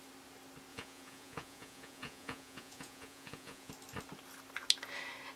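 Light, irregular clicks and taps of small plastic cosmetic jars, lids and a toothpick against a plastic mixing palette, with a sharper click and a brief scraping sound about five seconds in, over a faint steady hum.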